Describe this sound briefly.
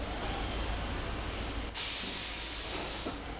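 Robotic palletizing line for 5-litre water bottles running, with a steady low machine hum. Two bursts of compressed-air hiss from the pneumatics cut in.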